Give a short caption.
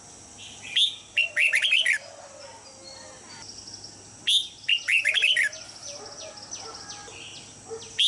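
Red-whiskered bulbul singing.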